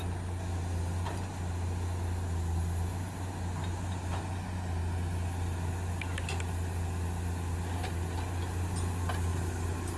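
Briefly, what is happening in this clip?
Komatsu PC210-8M0 hydraulic excavator's six-cylinder diesel engine running steadily under working load while the bucket cuts a dirt slope. Sharp knocks come now and then as the bucket works the soil.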